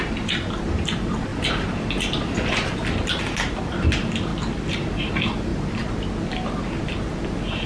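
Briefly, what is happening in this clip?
Close-up mouth sounds of a person chewing a soft, taffy-like chewy candy: irregular wet clicks and smacks.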